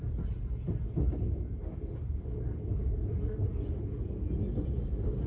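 Steady low rumble of a moving Thameslink electric train, heard from inside the carriage as it runs along the track.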